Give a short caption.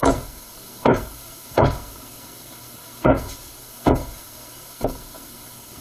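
Swatting at a mosquito.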